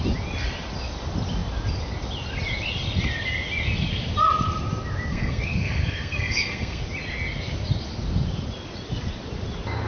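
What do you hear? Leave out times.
Woodland songbirds singing and calling: many short chirps and trills overlapping, with intermittent low rumbles underneath.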